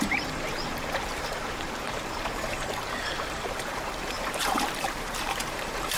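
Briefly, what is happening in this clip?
Shallow rocky stream trickling steadily.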